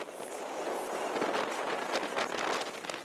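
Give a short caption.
Wind buffeting the microphone aboard a motorboat running fast, over the steady rush of the boat moving through the water.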